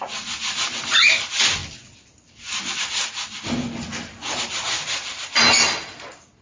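Cockatiel pecking and rummaging through soaked seeds in a clay dish, its beak scraping and clicking against the food and the dish, with a louder clatter about five and a half seconds in. It gives a short chirp about half a second in and another near the end.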